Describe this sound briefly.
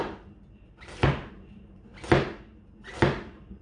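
Broad-bladed kitchen knife slicing a carrot into rounds on a wooden cutting board.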